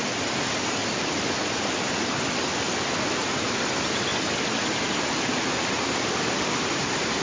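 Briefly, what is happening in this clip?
Waterfall pouring over rocks into a shallow pool: a steady, even rush of falling water.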